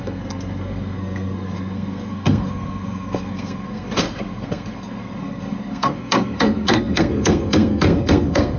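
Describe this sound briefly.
Hammer tapping a steel patch panel in a car's inner wheel well to work the curve of the wheel-well radius into it as it is fitted. There are a few scattered single knocks.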